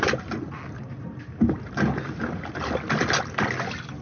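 Rubber plunger working a clogged refrigerated display-case drain: uneven sucking and splashing of water in the drain, with one sharp knock about one and a half seconds in. The plunging is breaking up plastic tags that block the drain line.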